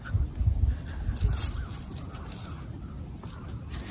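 Wind buffeting the microphone: uneven low rumbling gusts, strongest in the first second, with a few faint ticks.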